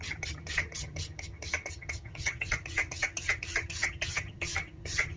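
Pump-spray bottle of Urban Decay All Nighter setting spray misting the face in quick repeated spritzes, about five a second, stopping shortly before the end.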